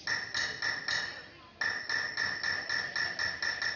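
Metal struck over and over, each strike ringing with a clear pitch: four strikes, a short pause, then a quicker steady run of about five strikes a second.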